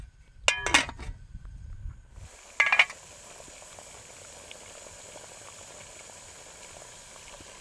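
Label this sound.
gas stove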